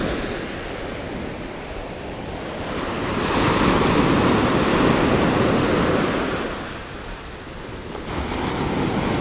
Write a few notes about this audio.
Sound of the waves, The weather is very hot, Zoom H6 MS+Rode NT4